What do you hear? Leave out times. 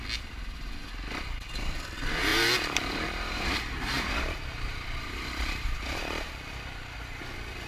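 Yamaha 450 four-stroke dirt bike engine running and revving as it is ridden off-road, with repeated sharp knocks and clattering.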